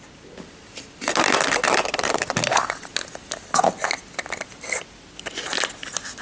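Red plastic surprise-egg capsule being pried open, a dense run of crackling clicks and scrapes, then scattered clicks and knocks as a small plastic toy figure is handled and pulled out of the half-shell.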